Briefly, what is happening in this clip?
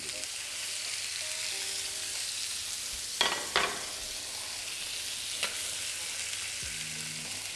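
Squid bodies frying in olive oil in a nonstick frying pan, a steady sizzle.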